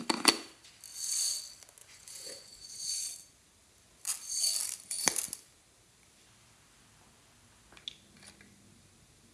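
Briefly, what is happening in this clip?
Small plastic pearl beads rattling and clicking as they are tipped out of a jar into a palm.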